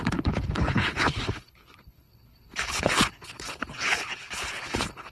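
Handling noise from a phone camera being gripped and moved: hands rubbing, scraping and knocking against the phone right at the microphone. It comes in three bursts, a long one of about two seconds at the start and two shorter ones in the second half.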